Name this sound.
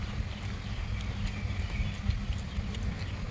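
rooster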